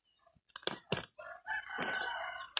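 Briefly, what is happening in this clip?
A plastic koi food bag crinkling and crackling in the hands as it is torn open, in short sharp bursts.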